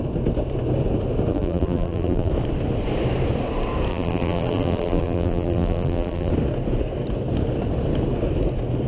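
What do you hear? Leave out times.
Wooden roller coaster train, a Great Coasters International double-track racer built of Southern Yellow Pine, running at speed down its drop and through the course. Its wheels make a loud, steady rumble on the wooden track, mixed with wind rushing past the ride camera.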